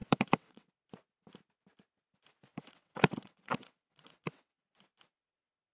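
Irregular crackling and crunching noises, in short sharp bursts with silent gaps between them, the loudest clustered just after the start and around three seconds in, during a bicycle ride over dirt and grass.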